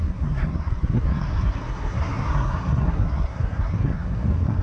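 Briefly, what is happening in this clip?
Wind buffeting the microphone in loud, gusty rumbles.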